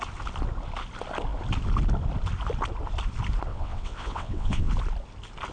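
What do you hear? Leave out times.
Wellington boots splashing step by step through a few inches of floodwater on a footpath, in irregular sloshes.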